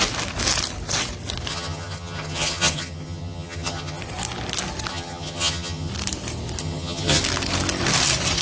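Clear plastic bag crinkling and crackling in irregular bursts as it is handled and opened, loudest near the end as the bag is pulled open.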